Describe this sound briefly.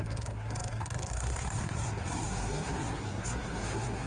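Diesel engines of a JCB 3DX backhoe loader and a Mahindra 475 DI tractor running steadily with a low hum, with scattered knocks and rattles as mud is loaded into the tractor's trolley.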